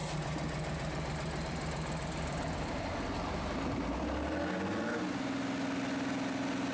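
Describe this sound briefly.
Steyr 6x6 trial truck's diesel engine pulling under load at crawling speed.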